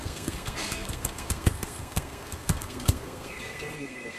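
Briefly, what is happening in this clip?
Computer keyboard typing: a run of irregular key clicks.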